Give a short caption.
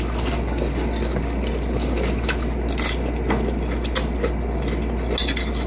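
Metal spoon clinking and scraping against a ceramic bowl in scattered, irregular clicks as it stirs and scoops.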